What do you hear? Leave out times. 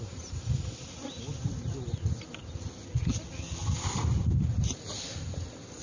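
Loose dry hay rustling as it is lifted and pitched onto a trailer with a pitchfork.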